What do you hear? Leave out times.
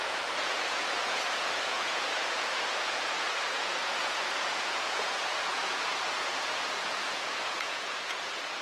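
Steady rushing of water from a waterfall.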